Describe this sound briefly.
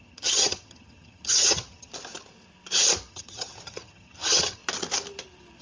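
SOG Mini Trident folding knife's AUS-8 steel blade slicing through a sheet of paper.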